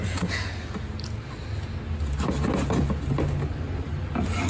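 A box cutter slitting open a cardboard clutch-disc box: scattered scrapes and clicks of blade and handling on cardboard, busiest from about two seconds in.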